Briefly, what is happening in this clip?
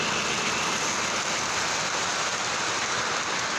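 Lionel model train running fast close by.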